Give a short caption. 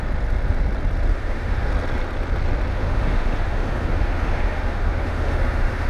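Motorcycle engine running steadily in third gear at low speed, with a strong low rumble and the hiss of riding along a block-paved street.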